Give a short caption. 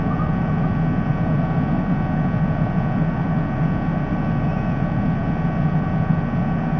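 Steady low rumble of background noise with a faint steady hum, picked up by a nest-camera microphone. A few short, faint bird calls come through it now and then.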